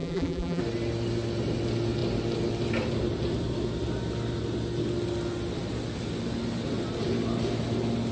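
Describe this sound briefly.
Hydraulic power unit of a scrap metal baler (electric motor and pump) running with a steady low hum, while the ejection cylinder pushes a compressed bale of metal turnings out of the chamber.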